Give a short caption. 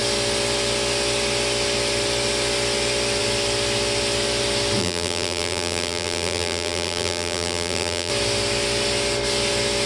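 Spray gun hissing steadily as lacquer is sprayed onto kitchen cabinets, over the steady drone of the sprayer's motor.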